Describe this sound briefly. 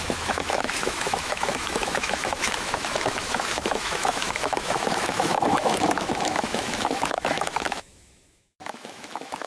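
Rain pattering densely on a shelter of dry leaves and a tarp.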